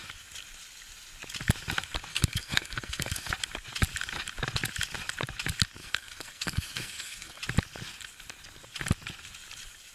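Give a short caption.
Cross-country skis scraping and sliding over packed snow, with sharp irregular clicks and crunches as the poles are planted.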